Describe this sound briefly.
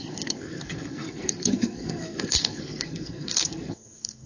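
Small metallic clicks and clacks as the shells of a Crosman SNR357 CO2 BB/pellet revolver are handled and loaded into the gun.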